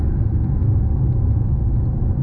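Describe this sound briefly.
Steady low rumble of a car cruising at highway speed, heard from inside the cabin: tyre and road noise mixed with engine drone, unchanging throughout.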